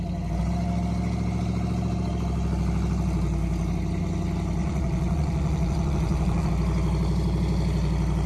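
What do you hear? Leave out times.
Off-road wrecker truck's engine running under load as it climbs a rock ledge.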